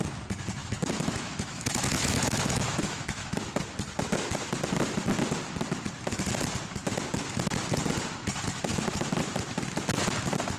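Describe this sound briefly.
Dense barrage of aerial fireworks going off in rapid succession: shells launching and bursting, their bangs overlapping almost without pause.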